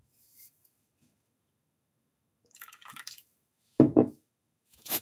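Rice vinegar poured from a bottle into a bowl of sauce: a short faint trickle about two and a half seconds in, then two brief loud splashes near the end.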